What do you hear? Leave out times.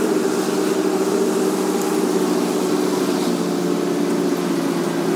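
An engine running steadily: an even hum with several held tones.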